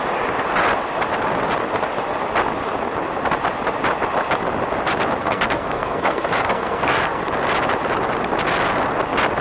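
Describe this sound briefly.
Two trains passing each other at speed on adjacent tracks, heard from the open door of a moving passenger train: a loud steady rush with a rapid clatter of wheels and knocks throughout, mixed with wind buffeting the microphone. The oncoming train is an electric locomotive with red LHB coaches.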